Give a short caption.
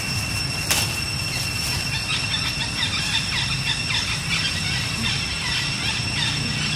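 Steady outdoor ambience: a continuous high-pitched whine with a higher overtone above it, over a low steady rumble.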